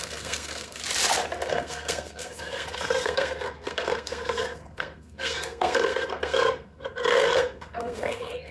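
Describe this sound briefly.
Paper crinkling and rustling, handled almost continuously with irregular short pauses, as packing paper is pulled out of a small handbag.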